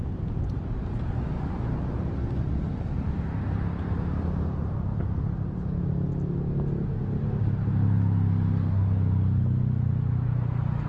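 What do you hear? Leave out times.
Road traffic.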